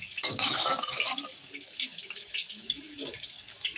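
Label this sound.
kitchen utensils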